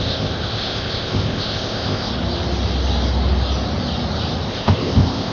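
Outdoor ambience: a steady high hiss throughout, with a low rumble swelling in the middle and a single sharp click near the end.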